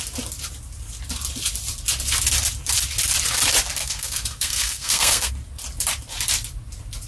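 Plastic stencil sheets and papers rustling and crinkling in irregular bursts as they are sorted through by hand.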